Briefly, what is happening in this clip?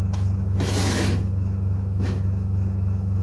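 A steady low hum runs throughout.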